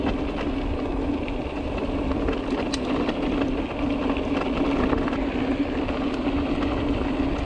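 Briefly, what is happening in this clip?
Mountain bike riding downhill on a rough track: continuous tyre rumble and wind noise on the microphone.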